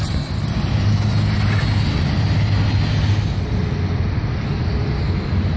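Small quadcopter drone flying, a steady low hum, with wind rumbling on the microphone.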